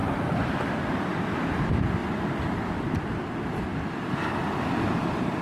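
Sea surf washing on a pebble beach, with wind buffeting the microphone. A couple of brief knocks come about one and a half seconds in.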